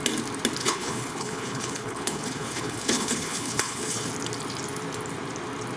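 Andouille sausage slices sizzling in hot fat in a stainless steel Instant Pot inner pot, with a metal slotted spoon scraping and clinking sharply against the pot several times as the slices are scooped out.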